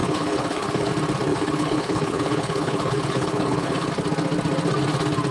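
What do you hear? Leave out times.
CNY E900 computerized embroidery machine stitching a test design, the needle mechanism running steadily at speed while the hoop frame moves.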